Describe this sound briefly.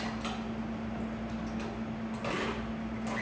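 Metal clanks as the steel bowl and head of a stand mixer are set back in place: three sharp knocks.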